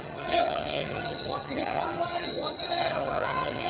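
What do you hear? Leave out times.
Coaches and spectators shouting and calling out during a wrestling bout in a gym, several voices overlapping.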